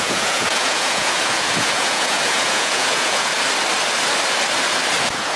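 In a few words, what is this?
waterfall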